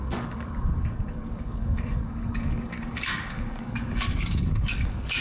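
Walking footsteps on an outdoor path, about one step a second, over a low rumble, with a faint steady hum through the middle.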